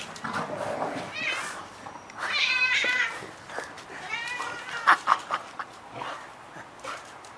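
A domestic cat yowling angrily at a dog that is pestering it: several drawn-out, wavering meows, the longest about two and a half seconds in. A few sharp knocks come about four and a half seconds in.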